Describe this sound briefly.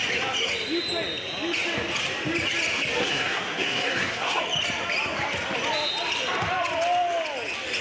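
Live gym sound of a basketball game: a basketball dribbled on a hardwood court, with players and spectators calling out throughout in a large, echoing hall.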